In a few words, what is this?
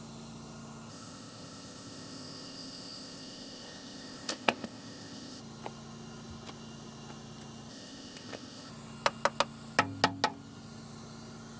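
welder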